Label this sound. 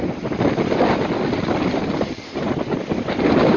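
ocean waves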